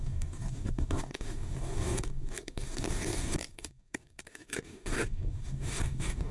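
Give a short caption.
Kinetic sand scraping and crumbling as a cut slab of it is slid off a thin flat board onto a packed block of sand, a gritty crackling with small clicks.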